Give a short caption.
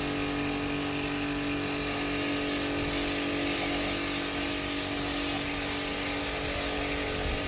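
Pressure washer running steadily: an even motor hum with the hiss of its high-pressure water jet spraying the steel roof sheets.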